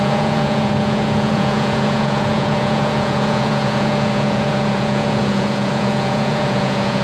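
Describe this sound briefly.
New Holland FR9060 self-propelled forage harvester chopping maize with a Kemper 460 header: a steady mechanical whine over a broad rushing noise.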